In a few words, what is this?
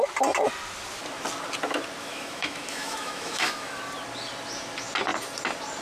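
pouring liquid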